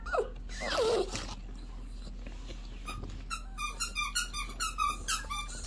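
Toy poodle whining: two short falling whines about half a second in, the second louder, as he begs for food. Near the end comes a quick run of soft crackly ticks, several a second.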